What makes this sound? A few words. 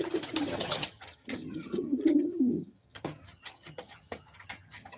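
pigeon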